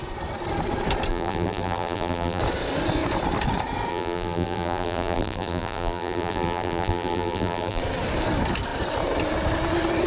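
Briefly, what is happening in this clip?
Oset 24 electric trials bike being ridden: the electric motor's whine rises and falls with the throttle. Underneath is a steady rumble and rattle of the tyres and bike over a rough, rocky dirt trail, with scattered knocks.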